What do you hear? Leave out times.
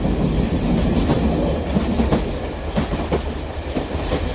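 Electric model train of plastic oil tanker wagons rolling over plastic track with a steady rumbling clatter.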